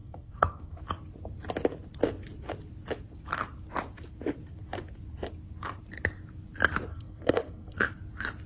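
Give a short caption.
Chalk being bitten and chewed up close.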